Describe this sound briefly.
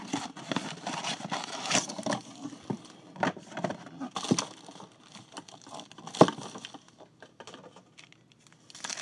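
Plastic wrapping and trading-card packaging crinkling, crackling and tearing as they are handled and opened. The sound comes in bursts.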